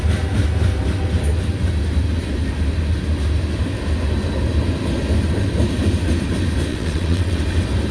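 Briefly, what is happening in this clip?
Norfolk Southern mixed freight train's cars rolling past at speed: a steady low rumble, with the wheels clacking over the rail joints.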